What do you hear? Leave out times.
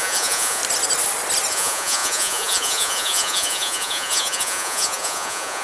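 Birds and insects chirping.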